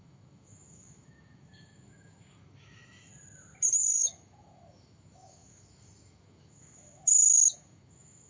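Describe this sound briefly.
Blue-crowned hanging parrot (serindit) giving short, sharp, very high-pitched shrill calls, the calls it uses to challenge a rival.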